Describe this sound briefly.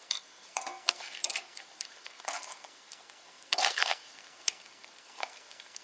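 Metal spatula scraping the steel of a wok and tipping cooked June beetles into a metal bowl: irregular scrapes and clatters of the hard-shelled beetles against metal.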